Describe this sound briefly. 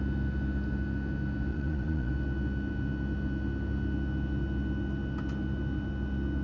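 Rolls-Royce RB211-535E4 turbofan of a Boeing 757-200 at climb power, heard from inside the cabin: a steady low rumble with a steady high whine over it.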